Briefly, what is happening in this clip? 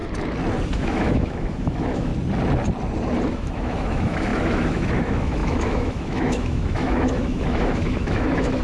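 Mountain bike riding fast down a dirt trail: tyres rolling over packed dirt, with frequent short clatters from the bike over bumps, and wind rushing over the microphone.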